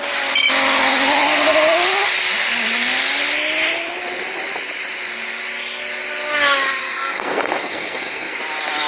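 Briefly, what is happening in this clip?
A handheld gas torch hisses as its flame burns away the resin casing of a motorbike ignition coil.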